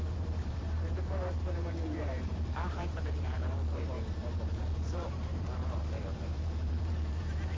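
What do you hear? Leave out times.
Steady, loud low drone of a passenger ferry's engine heard from inside the cabin, with voices talking over it.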